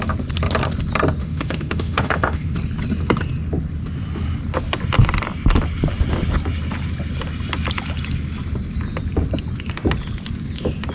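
Handling noises on a boat's deck as a freshly caught bluegill is held and unhooked: scattered clicks and knocks, the loudest about five seconds in, over a steady low hum.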